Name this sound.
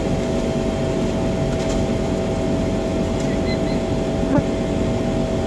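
machine hum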